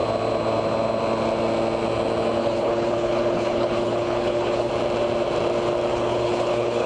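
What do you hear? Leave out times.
HobbyZone Super Cub RC plane's electric motor and propeller running steadily in flight, heard from a camera on board, the whine shifting slightly in pitch a couple of times.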